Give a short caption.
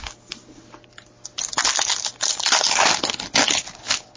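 Plastic wrapping torn and crinkled off a metal tin of hockey cards. Scattered clicks and taps follow as the tin lid is lifted and the foil card packs are handled and set down.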